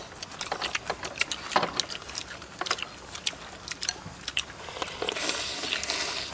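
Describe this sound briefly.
Several people eating noodle soup with chopsticks.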